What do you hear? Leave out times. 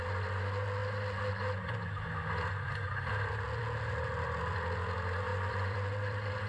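A Slingshot race car's engine at racing speed, heard through its onboard camera.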